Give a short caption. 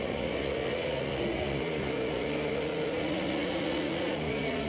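Dirt oval race car's V8 engine heard from inside the cockpit under racing load.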